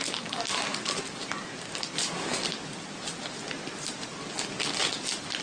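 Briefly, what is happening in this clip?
Plastic zip-top bag holding blue diaper gel being handled and crinkled by hand: faint, irregular crackles throughout.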